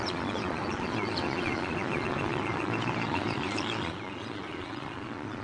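Outdoor ambience with birds chirping in quick repeated short calls over a steady noise and a low hum. The chirps thin out and the level drops a little about three and a half seconds in.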